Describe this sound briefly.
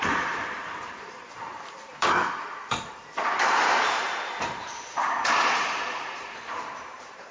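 Racquetball rally: about eight sharp smacks of racquet on ball and ball off the court walls at uneven intervals, each ringing out in a long echo from the enclosed court.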